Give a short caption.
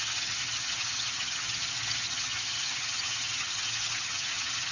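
Several whole butterfish sizzling steadily in hot cooking oil in a frying pan.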